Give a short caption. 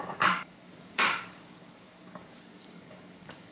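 A spoon clinking and scraping against a glass of thick red bean paste and a small ceramic dish as the paste is scooped out.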